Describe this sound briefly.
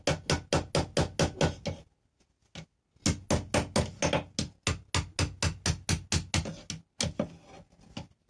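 Hand hammer striking red-hot steel on an anvil horn, forging a bar into a ring.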